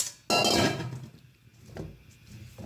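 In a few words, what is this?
carrots in pan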